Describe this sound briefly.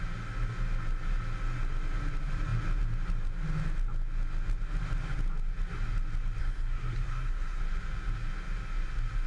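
Four-wheel-drive vehicle driving along a dirt track, heard from a camera on its bullbar.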